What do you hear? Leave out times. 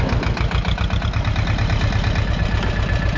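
SAME tractor's diesel engine running with a steady, rapid exhaust beat as the tractor moves over river gravel.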